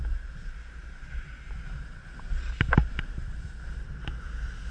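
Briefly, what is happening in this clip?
Sliding downhill over hard, wind-crusted snow, heard through an action camera's microphone: a low, uneven rumble of wind buffeting and snow scraping.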